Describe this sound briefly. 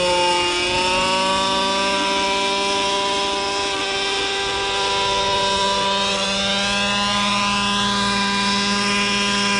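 Gas-engined JR Ergo radio-controlled helicopter with a B&H Hanson exhaust, running steadily with its rotor turning.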